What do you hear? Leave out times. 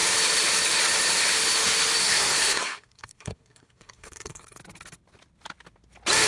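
Ryobi handheld belt sander running against the rusty steel blade of a crosscut saw, grinding off the rust.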